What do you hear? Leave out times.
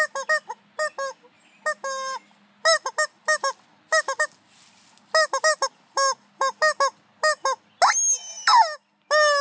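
Yellow rubber chicken toy squeezed over and over.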